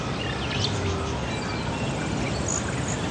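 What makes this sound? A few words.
forest ambience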